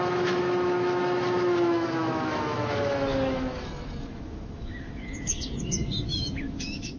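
Channel logo sting: a rumbling drone with a pitched hum gliding slowly down in pitch, then high bird chirps over the fading rumble in the second half.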